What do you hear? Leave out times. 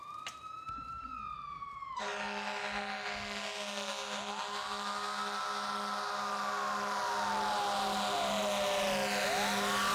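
Fire engine sirens wailing, several rising and falling glides overlapping.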